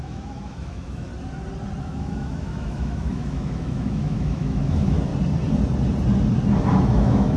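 TTC T1 subway train pulling out of the station, heard from inside the car. The low rumble of motors and wheels grows steadily louder as it picks up speed.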